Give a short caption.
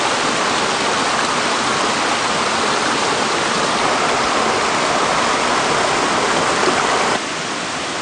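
Mountain stream rushing steadily.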